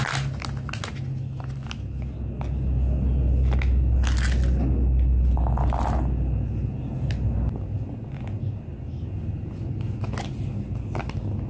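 Handling sounds of a Kinder Joy toy capsule being opened: a sharp plastic click as the capsule comes apart right at the start, then scattered clicks and crinkling as small plastic toy parts and a folded paper instruction leaflet are handled and unfolded, over a steady low hum.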